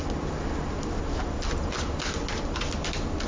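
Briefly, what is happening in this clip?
Tarot cards being shuffled and handled, heard as a scatter of light clicks and flicks.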